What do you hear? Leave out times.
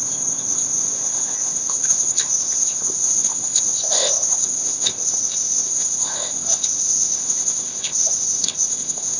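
Close-up hand-eating sounds: fingers working through rice and fried fish, and soft chewing and mouth noises, heard as scattered sharp clicks. Under them runs a steady high insect trill, like a cricket.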